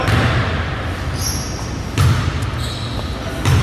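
A basketball bouncing on a gym floor, three heavy thuds spaced unevenly, with a couple of short high squeaks between them.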